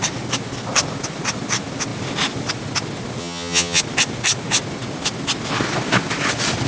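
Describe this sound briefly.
Black marker nib scratching across paper in short, quick strokes, faint and close.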